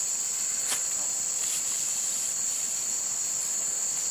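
Insects droning steadily: a constant, shrill high-pitched whine that does not change. There is a faint click about a second in.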